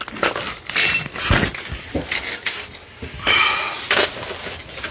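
Scattered metallic clinks of hand tools, one ringing briefly about a second in, among scuffs, a dull thud and rustling handling noise.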